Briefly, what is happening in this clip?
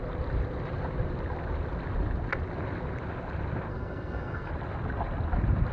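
Steady wind buffeting the microphone by open water.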